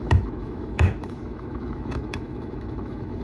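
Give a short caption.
Hand-tool work on a wooden workbench.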